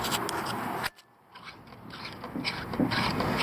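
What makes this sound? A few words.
ratchet wrench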